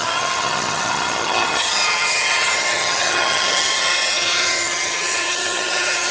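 Popoman 18 V cordless twin-blade planer spinning up and shaving a wooden beam at a 0.4 mm cut: a steady, high motor-and-cutterhead whine with the rasp of the blades cutting the wood, which comes in about one and a half seconds in.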